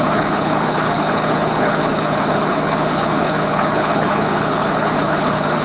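Hobart MIG welder switched on and running with a steady hum and even whirring noise, with a small click right at the start.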